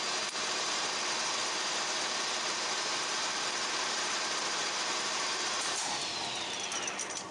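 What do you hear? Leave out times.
Colchester Triumph 2000 lathe running with its spindle turning: a loud, steady machine noise with a whine.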